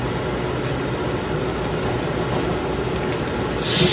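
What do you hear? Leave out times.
Pancake batter frying in hot oil in a nonstick pan, a steady sizzle with a low hum underneath.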